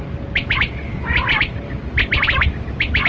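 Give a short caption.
Rain quail (kali kirak batera) calling.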